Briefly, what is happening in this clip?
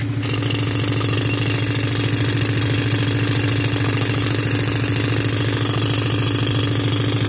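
Pneumatic rock drill hammering steadily and rapidly into rock, powered by air from a tractor-driven compressor whose engine runs underneath.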